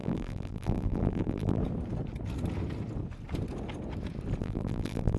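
Trek X-Caliber 6 hardtail mountain bike clattering down a rough, rocky dirt trail: irregular knocks and rattles from the bike over a steady low rumble of tyres on dirt and gravel.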